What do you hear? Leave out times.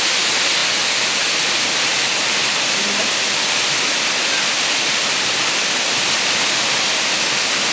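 Waterfall: water cascading over stepped rock ledges, making a steady, loud, even rush.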